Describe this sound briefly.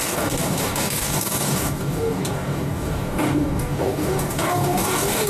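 Crunching and chewing of a crisp lemon ginger snap cookie.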